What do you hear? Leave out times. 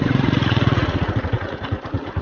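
Small motorcycle engine running.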